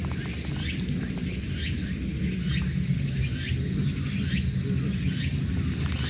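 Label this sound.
bird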